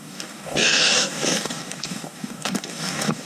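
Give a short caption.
Small metal clicks and clinks of a No. 1 foothold trap being set by hand in heavy rubber gloves, its stiff springs squeezed and the pan and trigger worked.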